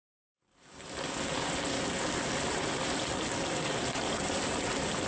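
Pan of diced zucchini and minced meat sizzling in a little water, a steady hiss that fades in from silence about half a second in. A single faint utensil click about three and a half seconds in.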